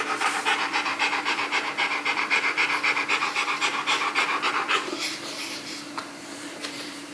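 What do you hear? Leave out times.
Rottweiler panting fast and steadily, mouth open.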